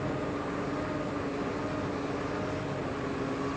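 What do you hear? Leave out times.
Mobile crane's engine running steadily under load while hoisting a steel truss, a constant engine hum whose pitch wavers slightly.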